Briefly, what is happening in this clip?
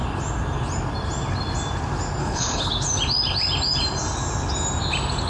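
Birds chirping and calling in short, scattered notes over a steady low background noise, with a few busier clusters of calls spread through.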